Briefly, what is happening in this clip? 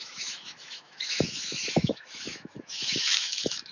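Aerosol brake cleaner sprayed onto a new brake disc in short hisses, and paper towel rubbed and wiped over the disc to get the oil off, with scuffing and handling noises.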